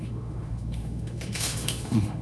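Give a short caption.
Chewing a mouthful of smash burger taco, with scattered crisp crunches from the fried tortilla shell.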